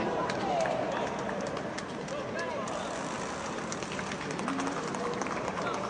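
Several players shouting and calling out across an open football pitch, their voices rising in level just after the start and overlapping, with a few short sharp knocks among them.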